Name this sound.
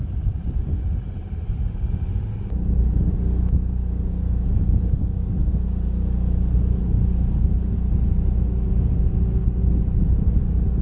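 boat engine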